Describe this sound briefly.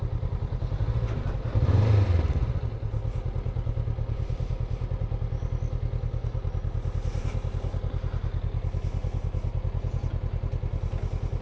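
Honda CB500X parallel-twin engine idling steadily while the bike stands still.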